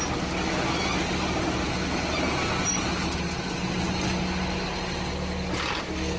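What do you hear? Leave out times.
Mercedes-Benz MBE900 diesel engine of a Sterling LT8500 truck idling steadily.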